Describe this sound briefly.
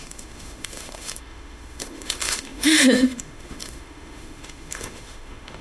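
Close-miked chewing of food, with scattered small crunches and mouth clicks.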